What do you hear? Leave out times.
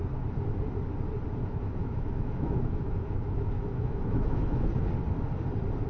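Running sound of a JR Hokkaido 733 series electric multiple unit under way.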